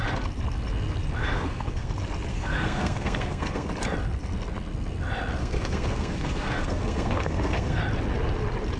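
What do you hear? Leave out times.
Wind buffeting the microphone of a camera riding on a mountain bike descending a dirt trail, a steady low rumble mixed with tyre and frame rattle.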